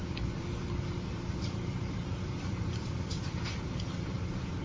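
Steady low machine hum, with a few faint clicks of a plastic fork picking at food.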